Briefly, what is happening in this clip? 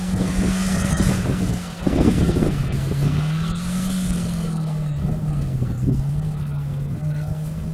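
Historic rally car's engine driven hard, revs rising and falling.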